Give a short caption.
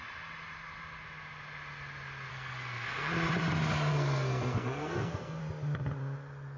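Hyundai i30 N Fastback's 2.0-litre turbocharged four-cylinder accelerating hard.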